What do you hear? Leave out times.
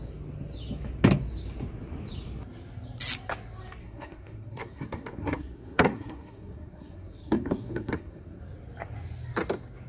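Hands working on a car's headlight unit and plastic engine-bay trim: scattered sharp clicks and knocks.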